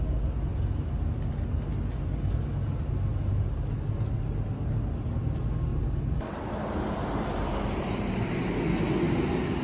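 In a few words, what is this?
bus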